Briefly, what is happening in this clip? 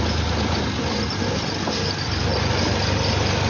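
Farm tractor engine running steadily while the tractor drives along, heard from the driver's seat.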